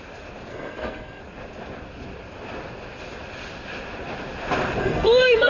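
A steady, even hiss of background noise with no distinct events, then a person's voice breaks in near the end with a drawn-out "hi".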